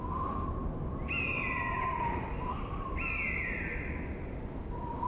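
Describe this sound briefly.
A bird calling.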